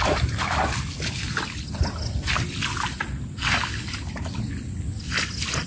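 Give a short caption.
Bare feet wading through shallow, muddy flood water: quiet, irregular splashing and sloshing steps.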